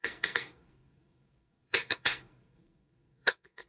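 Sharp clicks in three quick clusters of two or three each, spaced about a second and a half apart, the last cluster short and lighter.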